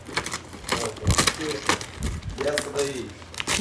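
Gift wrapping paper being torn and crumpled by hand as a present is unwrapped: a run of irregular crackling rips and crinkles.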